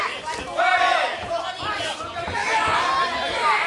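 Several voices at ringside shouting over one another at a kickboxing bout, calling out to the fighters, with a few faint thuds of blows landing.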